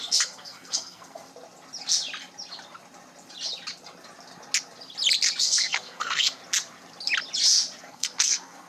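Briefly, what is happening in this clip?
Budgerigar chirping and chattering in many short, sharp high chirps at irregular intervals, over a faint steady hum.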